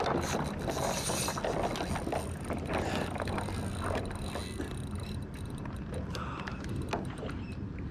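Irregular clicks and knocks of rod, reel and gear being handled on a plastic fishing kayak while playing a hooked fish, over a steady low rumble.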